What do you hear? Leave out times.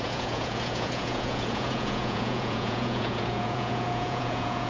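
Combine harvester running under load while harvesting grass seed: a steady engine hum under the dense clatter of the threshing machinery.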